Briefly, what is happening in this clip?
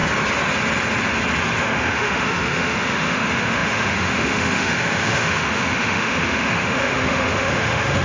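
Hydraulic excavator's diesel engine running steadily under working load while its DAEMO demolition pulverizer crushes brick walls. Brief cracks of breaking masonry stand out a few times.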